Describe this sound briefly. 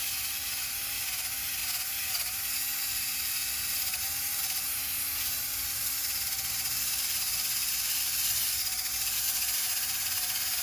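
Milwaukee 12-volt cordless drill spinning a wire wheel against tree bark: a steady motor whine over the rasp of the wire bristles.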